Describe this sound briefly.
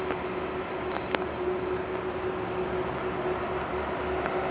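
Boeing 777 Freighter running steadily: a constant whine held on one pitch over a wide rush of noise, with a few faint clicks.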